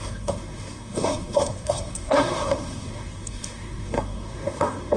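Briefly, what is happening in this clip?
A wooden spatula stirring chopped onions in a non-stick frying pan, with irregular knocks and scrapes against the pan.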